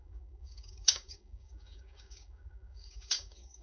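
Scissors snipping through the seam allowance of a sewn seam, two sharp cuts: one about a second in and another near the end.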